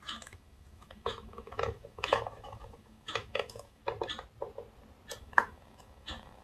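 A pet parrot's quiet chatter: a string of soft clicks and short mutters, irregular and faint, with one sharper click about five and a half seconds in.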